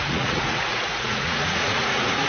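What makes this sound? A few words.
off-road vehicle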